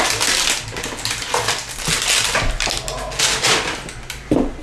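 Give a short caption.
Cardboard hanger boxes of trading cards being opened by hand and their cellophane-wrapped packs pulled out: the plastic wrap crinkles in three longer bursts, with sharp clicks and snaps of cardboard and wrapping in between.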